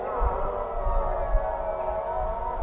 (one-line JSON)
{"title": "Israel, Jerusalem, eastern Pisgat Ze'ev neighbourhood - muezzins calls for prayer and shooting sounds in north eastern Jerusalem", "date": "2016-11-18 16:43:00", "description": "by Lenna Shterenberg. Those sounds is from observation view in the eastern Pisgat Ze'ev Jewish neighbourhood to Shuafat refugee camp. While a muezzins calls for a prayer, you can hear also a sound of shootings.", "latitude": "31.82", "longitude": "35.25", "altitude": "725", "timezone": "Asia/Hebron"}